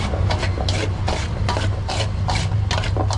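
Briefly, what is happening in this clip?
A metal spoon scraping and clinking against a steel bowl as chickpea sundal is stirred.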